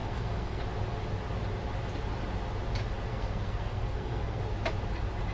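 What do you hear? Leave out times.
A few faint, scattered clicks and taps from a PTFE Bowden tube being handled and pushed into a 3D printer's fittings.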